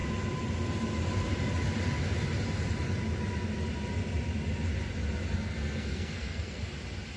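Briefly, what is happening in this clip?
EN57AKŚ electric multiple unit arriving at a platform: a rumble that swells as it draws near, with a steady whine that sinks slightly in pitch as it slows.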